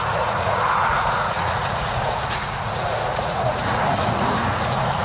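Red Scotch-Brite pad scrubbing back and forth over a stripped grill shell wetted with WD-40: a rasping rub that swells and fades with the strokes, with scattered light ticks.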